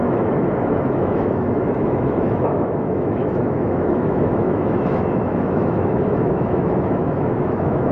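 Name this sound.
ship machinery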